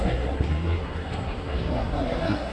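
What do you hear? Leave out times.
Busy street ambience: passersby talking and road traffic.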